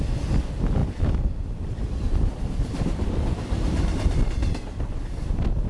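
A BNSF intermodal freight train passing close at speed: a loud, steady rumble from the cars and their wheels on the rails, with wind from the train buffeting the microphone.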